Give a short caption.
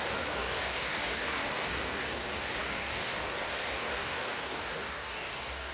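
Small waves washing onto a sandy shore: a steady hiss of surf, with a low wind rumble on the microphone.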